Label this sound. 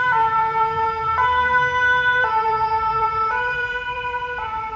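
siren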